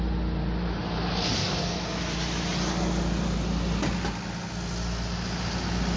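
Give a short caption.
Engine and road noise inside a vehicle moving at highway speed: a steady low drone over the rush of tyres.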